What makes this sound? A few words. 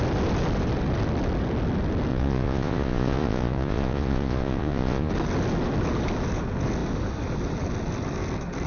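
RC jet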